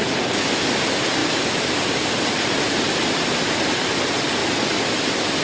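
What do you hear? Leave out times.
Steady, even rush of water pouring over a dam, like a man-made waterfall.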